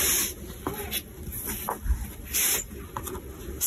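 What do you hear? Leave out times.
Paper pages and tags of a handmade journal being turned and handled: a string of short papery rustles and scrapes.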